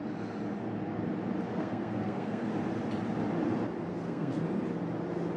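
Steady low-pitched background noise with a faint hum and no speech.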